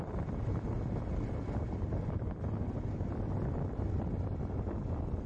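Wind buffeting the microphone over a motorcycle engine running steadily while riding at speed, a constant low rumble.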